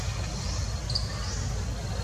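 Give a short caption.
Outdoor ambience.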